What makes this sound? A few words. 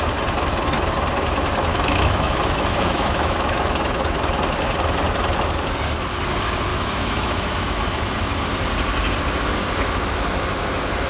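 tractor engine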